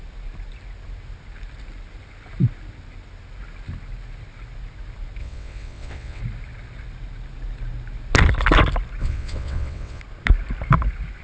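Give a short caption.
Underwater recording of spearfishing gear: sharp knocks and clatters over a low rush of water.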